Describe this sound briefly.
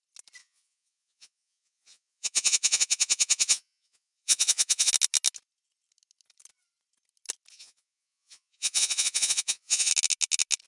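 Wooden mallet striking a chisel to chop a hinge recess into an ash lid, in four runs of rapid sharp taps.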